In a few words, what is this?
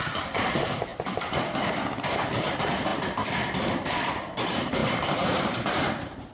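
paintball marker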